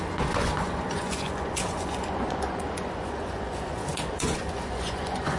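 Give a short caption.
Irregular sharp metallic clicks and clinks of a small hex key and the parts of an OS FF-240 Pegasus model engine being handled and set down while its cylinders are taken off, over a faint steady hum.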